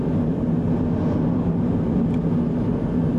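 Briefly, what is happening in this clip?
Steady engine and tyre noise inside a moving car's cabin, cruising on an open road.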